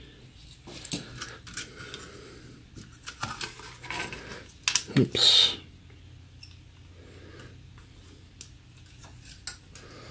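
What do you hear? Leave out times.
Clicks, taps and scrapes of a router circuit board being handled and turned over on a bench mat.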